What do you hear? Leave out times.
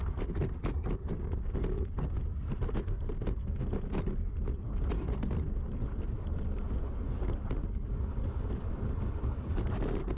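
Wind buffeting the microphone of a camera mounted on a mountain bike riding downhill, over a steady rumble of knobby tyres on a rocky gravel trail. Frequent sharp clicks and knocks come from the bike rattling over stones.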